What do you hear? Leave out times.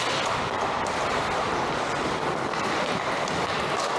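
Ice hockey game sounds echoing in a rink: a steady wash of noise with a few sharp knocks scattered through it.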